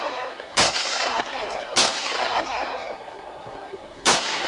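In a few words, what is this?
rifle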